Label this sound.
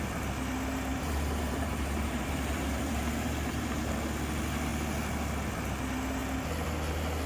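diesel engine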